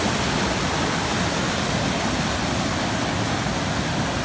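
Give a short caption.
Creek water rushing down a small rocky waterfall, a steady loud rush of whitewater.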